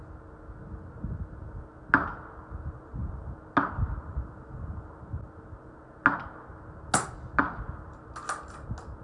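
Suppressed CZ 457 .22 LR bolt-action rifle firing at steel: a run of sharp cracks, the first about one and a half seconds in and the rest every second or two, with quicker smaller clicks near the end.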